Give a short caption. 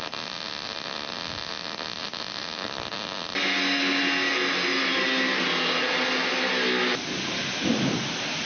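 MIG welder arc crackling and hissing as a steel patch strip is welded onto an auger tube. It runs steadily for most of the time.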